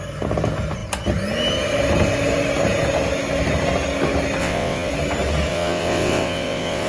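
A small electric kitchen motor, an electric hand mixer, switches on after a couple of clicks. It winds up in pitch about one and a half seconds in, then runs steadily.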